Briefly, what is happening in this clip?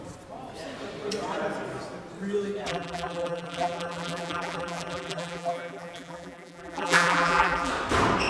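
A squash rally: the ball is struck by rackets and smacks off the walls of a glass-backed court in a run of sharp knocks, with shoes squeaking on the wooden floor.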